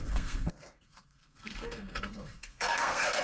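Metal cooking utensils clattering and scraping against pots and dishes. The sound cuts off abruptly about half a second in, then comes back as a quick run of clinks and scrapes from about two and a half seconds in.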